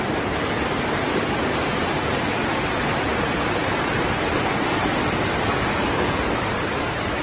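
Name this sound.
rain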